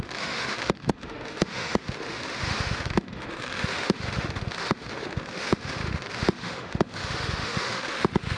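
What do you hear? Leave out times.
Ground-launched fireworks going off: a steady hiss of burning effects with rapid crackling and popping of many small bursts.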